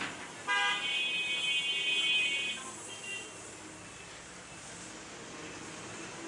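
A vehicle horn sounds in one steady blast of about two seconds, beginning about half a second in, then gives a short toot. Just before it comes a brief clatter of garbage dropping from a backhoe bucket into a dump truck, and street traffic and a low engine hum run underneath.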